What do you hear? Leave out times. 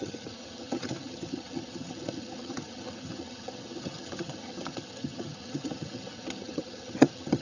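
Plastic building bricks being handled and pressed together: frequent small clicks, taps and snaps of pieces, irregular and sometimes in quick runs, over a faint steady hum.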